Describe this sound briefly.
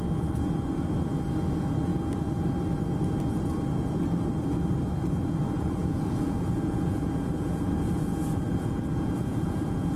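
Steady jet cabin noise inside a Boeing 747SP descending with its trailing-edge flaps extended. It is an even, deep rumble of engines and airflow, with a faint steady whine above it.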